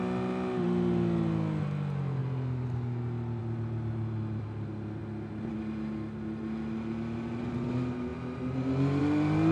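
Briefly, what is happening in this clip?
2021 Yamaha MT-09's 890 cc CP3 inline-three engine under riding load, heard from the rider's seat. Its pitch climbs and falls as the throttle is opened and rolled off.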